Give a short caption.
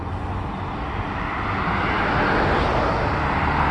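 SUV driving past on the road.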